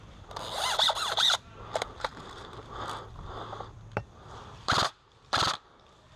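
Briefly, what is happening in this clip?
Airsoft M4-style rifle firing full-auto bursts: four short bursts.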